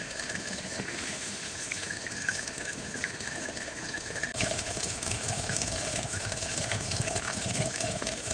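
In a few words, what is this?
pumped water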